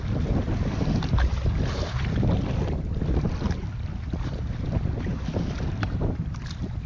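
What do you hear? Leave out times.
Strong wind buffeting the microphone with a steady low rumble, over choppy lake water splashing around a canoe.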